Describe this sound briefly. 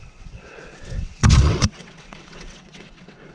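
Handling and footsteps around a rope-and-pulley hauling rig in dry brush: scattered sharp clicks and rustling.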